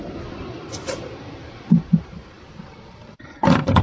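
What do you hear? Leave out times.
Plastic lid of a Leaktite bucket being pressed down onto the bucket.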